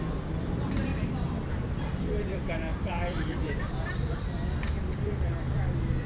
西雅里, Hsinchu City - A lot of old people in the park
old people playing chess, A lot of old people in the park, fighter, traffic sound, birds sound, Binaural recordings, Sony PCM D100+ Soundman OKM II
6 October 2017, ~16:00